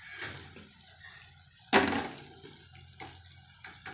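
Metal spatula scraping and clinking against an iron kadhai while sliced onions and tomatoes fry in mustard oil, over a low sizzle. Several short scrapes, the loudest about two seconds in.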